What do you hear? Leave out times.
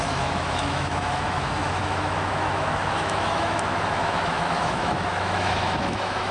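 Class 70 diesel locomotive running light engine, its GE PowerHaul diesel engine running steadily as it passes and moves off. A deep low drone throughout, with a faint whine slowly rising in pitch.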